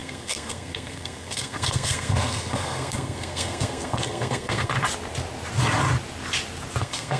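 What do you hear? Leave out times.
A sheet of paper being folded and creased by hand on a tabletop: soft rustles, crinkles and light taps of fingers pressing the folds.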